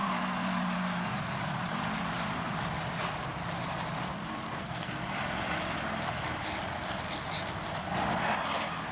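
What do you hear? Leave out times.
Steady road traffic noise, a continuous hiss and rumble of passing vehicles.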